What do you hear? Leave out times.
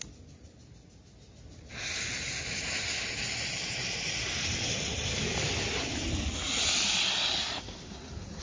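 Lit smoke bombs and small ground fireworks hissing as they burn.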